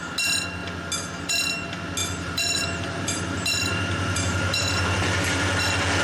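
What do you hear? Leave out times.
Railroad crossing warning bell dinging in a steady, even rhythm while a train approaches with a building rumble.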